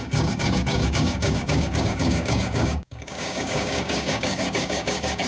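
Metal scraper and small wire brush scrubbing chemically softened lead paint off a wooden cabinet in quick, repeated strokes. The paint is lifting easily. There is a brief break about two and a half seconds in, then a run of faster, lighter strokes.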